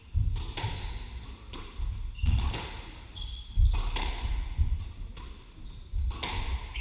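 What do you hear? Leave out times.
Squash rally: the ball cracks off the rackets and the court walls at irregular intervals, mixed with sneakers squeaking briefly on the wooden court floor and heavy footfalls.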